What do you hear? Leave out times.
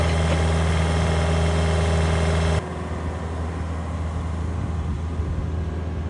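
Takeuchi TB250-2 mini excavator's diesel engine running with its hydraulics working, loud and steady, with abrupt shifts where shots change.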